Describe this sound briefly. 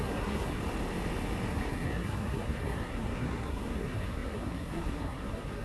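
2022 Honda CRF300L single-cylinder motorcycle cruising at a steady speed: engine running evenly under a steady rush of wind on the microphone.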